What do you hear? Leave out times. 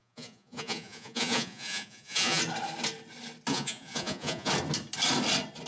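Metal exhaust pipe sections clanking and scraping against each other as one pipe is forced onto another's slip-fit collar.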